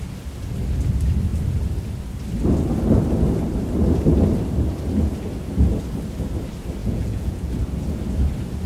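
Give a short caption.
Rain-and-thunder ambience.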